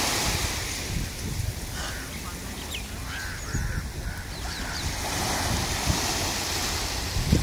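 Small waves washing in at the shoreline, with wind buffeting the microphone and a few faint, short calls in the distance.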